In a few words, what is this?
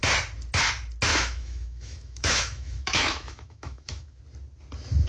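smacks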